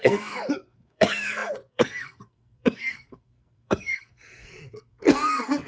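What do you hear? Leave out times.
A man coughing and clearing his throat in a run of loud, rasping, partly voiced hacks, about eight in all.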